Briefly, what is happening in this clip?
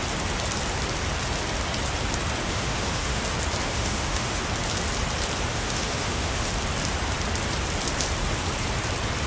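Steady rain falling: an even hiss with fine drop ticks scattered through it.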